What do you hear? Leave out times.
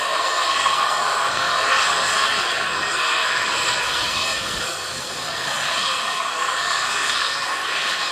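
Narrow-gauge steam train running away along the track: a steady rushing noise that slowly fades as the train recedes.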